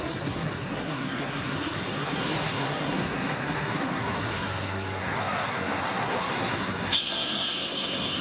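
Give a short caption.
Steady roadside traffic noise from passing motor vehicles.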